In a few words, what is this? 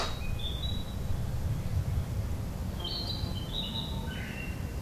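hand claps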